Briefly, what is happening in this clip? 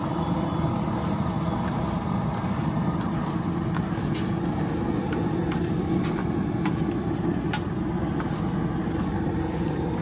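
Steady street traffic rumble of passing cars and trucks.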